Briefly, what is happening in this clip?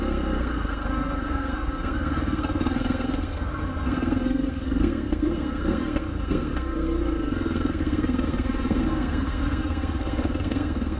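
2019 Husqvarna 501's single-cylinder four-stroke engine running at low revs on a rocky trail.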